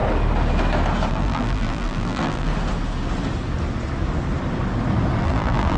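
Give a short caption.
Road vehicles passing close by on a city street, two passes in turn.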